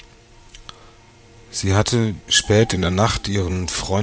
Pias Geschichte - P.s Geschichte